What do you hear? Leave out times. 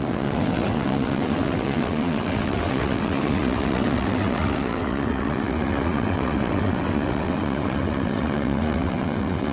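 A field of dirt-track race cars circling the oval, many engines running loud and steady at once.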